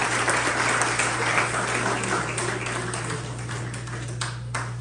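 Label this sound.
applause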